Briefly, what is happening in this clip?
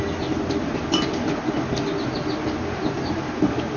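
A steady droning hum with scattered small clicks of chopsticks and spoons against bowls while people eat.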